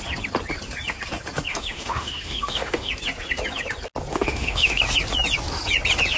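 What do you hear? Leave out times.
Flock of chickens clucking softly while feeding, with many short, light ticks and a couple of dull thuds.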